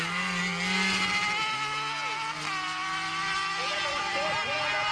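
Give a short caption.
Kawasaki motorcycle engine in a dirt drag buggy running flat out on a launch.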